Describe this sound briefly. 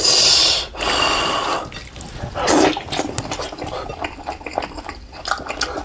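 Close-miked wet eating sounds of a person sucking and chewing meat off a piece of braised tuna head: irregular smacks, sticky clicks and slurps.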